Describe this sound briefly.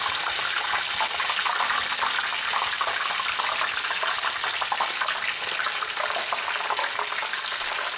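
Flour-coated squid rings deep-frying in hot oil in a saucepan.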